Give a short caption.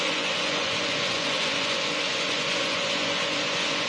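Liquid-cooled engine of a Challenger light-sport aircraft running at low power on approach, a steady drone with wind rushing past.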